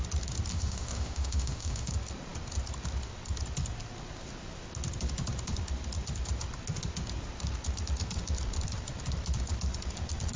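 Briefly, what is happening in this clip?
Typing on a computer keyboard.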